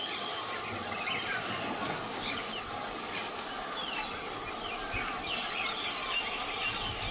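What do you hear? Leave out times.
Ambience of a rainforest clearing: many small bird chirps over a steady hum.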